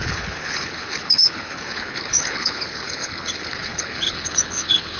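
Wind and tyre rush from bicycles riding on asphalt, with a scatter of short, high-pitched chirps or squeaks that start about a second in, the loudest pair coming first.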